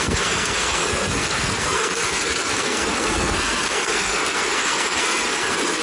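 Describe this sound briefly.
Shallow creek running over rocks in small riffles: a steady rushing, splashing noise of water.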